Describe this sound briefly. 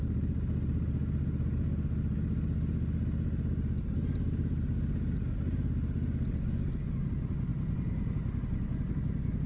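Honda Africa Twin's parallel-twin engine under way.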